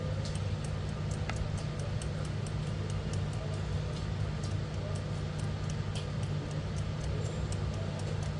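Light, quick ticks, several a second and unevenly spaced, of a reversed No. 11 blade scraping glue off the CPU pads of a phone logic board, over a steady low hum.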